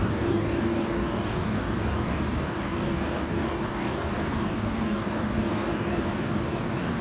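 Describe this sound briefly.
Steady machinery noise of a running EPDM insulation pipe extrusion and vulcanization line, with a low hum that swells and fades at irregular intervals over a continuous rumble.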